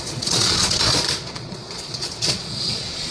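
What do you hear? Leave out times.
Cardboard box being opened by hand: flaps scraping and rustling, with irregular clicks and knocks and a few sharper hits.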